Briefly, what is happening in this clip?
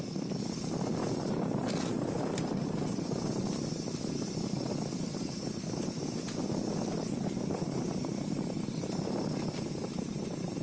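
Fishing boat's engine running steadily while the gillnet is hauled aboard, with a few light knocks and clicks.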